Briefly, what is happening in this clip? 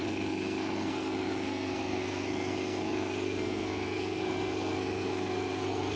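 Sonalika tractors' diesel engines running flat out under heavy load as they pull against each other in a tug-of-war, a loud, steady drone that holds one pitch throughout.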